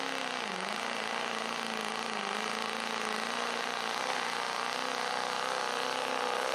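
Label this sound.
diesel truck engine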